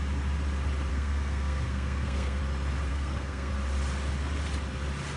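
Longtail boat engine running steadily as the boat cruises, a deep unbroken drone heard from on board with a steady hiss above it.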